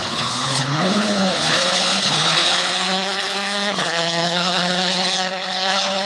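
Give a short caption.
Citroën C4 WRC rally car's turbocharged four-cylinder engine at full stage pace.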